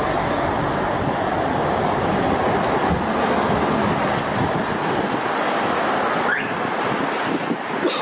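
Steady rushing noise outdoors: wind buffeting the microphone over the sound of road traffic.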